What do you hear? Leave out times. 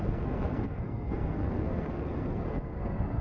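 Brushless electric motor and propeller of an RC foam plane (a Bixler) heard through its onboard camera: a steady whine that shifts pitch a few times.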